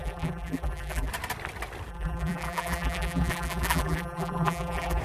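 Bicycle rolling slowly over rough asphalt and gravel, heard through a phone clipped to the bike: a steady low rumble from tyres and wind on the microphone, with many small rattling clicks from the bike and the mount.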